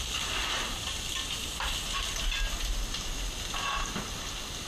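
Food sizzling in a pan, with scattered clicks and clinks of utensils.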